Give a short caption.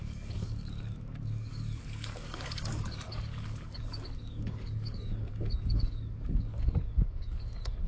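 Wind rumbling on the microphone over a steady low hum on a bass boat's front deck, with occasional thumps.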